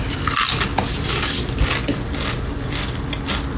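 A person biting into a crunchy chip: one loud crunch about half a second in, then a few fainter chewing crunches.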